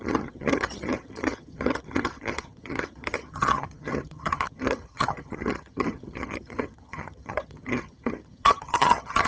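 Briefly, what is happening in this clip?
Chalk being crunched and chewed close to the microphone.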